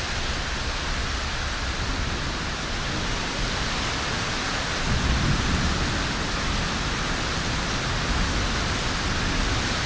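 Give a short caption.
Steady rain with thunder rumbling low in the background, swelling a few times.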